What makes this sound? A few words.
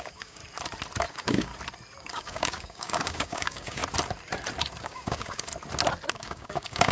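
catfish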